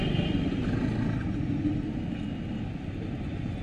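Street traffic on the field microphone: a motorbike passing close by, its sound fading over a few seconds, over a steady low rumble of road noise.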